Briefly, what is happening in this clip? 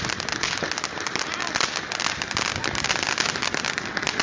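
Ground fountain fireworks spraying sparks: a steady hiss full of rapid crackles.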